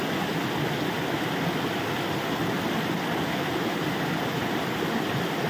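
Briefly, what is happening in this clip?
Steady rushing of a shallow stream and a small waterfall, with a thin jet of water pouring and splashing into the stream.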